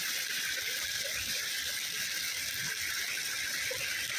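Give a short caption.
Stream water running steadily, an even rushing hiss.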